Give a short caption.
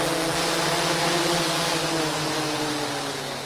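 GoPro Karma quadcopter's four electric motors and propellers running with a steady hum as it sets down on the grass.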